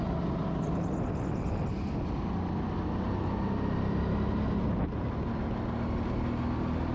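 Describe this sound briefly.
Go-kart engine heard onboard, running loud and continuously through a lap.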